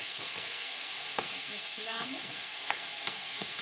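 Diced tomato, onion and sweet pepper sizzling in hot oil in a frying pan while a spatula stirs them, with scattered light scrapes and knocks of the spatula against the pan.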